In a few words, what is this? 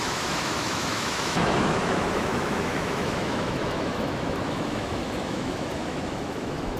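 running water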